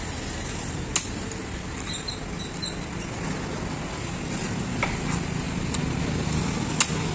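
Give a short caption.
Heavy knife chopping through a large fish onto a wooden block.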